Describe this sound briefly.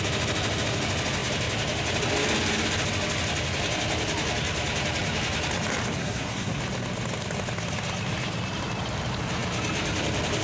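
Classic muscle-car engines running at low speed in slow, crawling traffic, a steady deep exhaust note.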